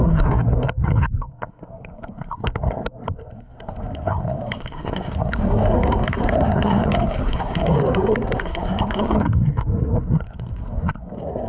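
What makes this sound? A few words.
underwater water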